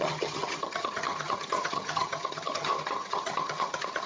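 Wire whisk beating instant coffee, sugar and water in a plastic bowl: a rapid, even clicking of the wires against the bowl, about four strokes a second, as the mixture is whipped into a creamy foam.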